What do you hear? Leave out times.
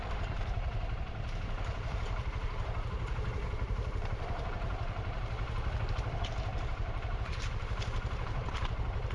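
Motorcycle running steadily while being ridden on a rough trail, under a heavy low rumble, with scattered short clicks and clatter.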